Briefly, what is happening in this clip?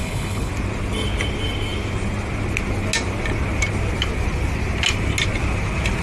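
Metal tools and engine parts clinking and clanking during hand assembly.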